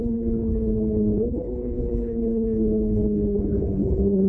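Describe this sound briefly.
Kawasaki ZX25R's 249 cc inline-four running through an aftermarket DX Generation Pro Race exhaust under way.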